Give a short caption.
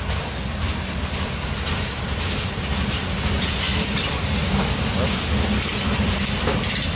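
Boxcars of a long mixed freight train rolling past close by: a steady low rumble with the wheels clicking over the rail joints.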